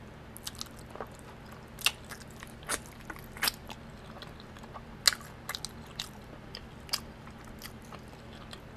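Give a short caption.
A person biting and chewing sauced chicken wings close to the microphone: irregular sharp mouth clicks.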